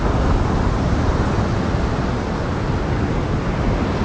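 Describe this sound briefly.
Heavy storm surf: large waves breaking and churning, with wind buffeting the microphone.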